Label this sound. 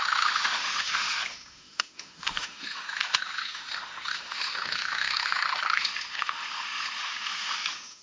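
fishing reel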